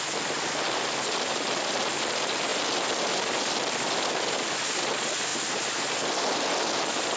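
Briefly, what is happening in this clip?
Steady rushing hiss of water and wake.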